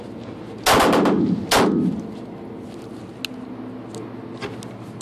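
Two pistol shots about a second apart, each followed by a long echoing tail off the walls of an indoor range. A few faint clicks follow.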